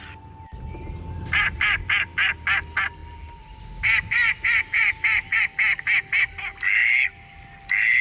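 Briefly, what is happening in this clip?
Ducks quacking and geese honking in rapid runs of calls, with short breaks between the runs.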